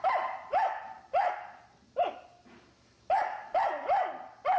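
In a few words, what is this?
dog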